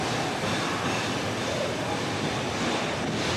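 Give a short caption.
Passenger coaches of a steam-hauled train rolling past along the platform: a steady rush of wheels on the rails, with wind buffeting the microphone.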